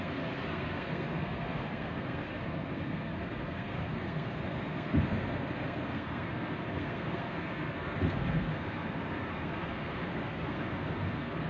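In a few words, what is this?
car interior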